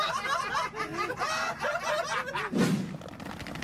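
Two men laughing loudly together in hearty, repeated bursts, then a short low thud about three seconds in.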